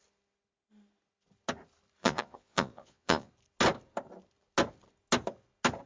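Hammer blows driving a steel hinge pin into a pickup truck's door hinge, sharp metallic knocks about two a second, starting a little over a second in, each with a short ring. The hinge's bushings are worn out.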